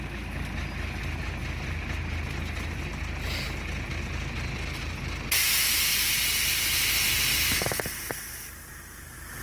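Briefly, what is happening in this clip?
A Scania CN113CLB city bus's engine idling steadily, heard inside the passenger cabin.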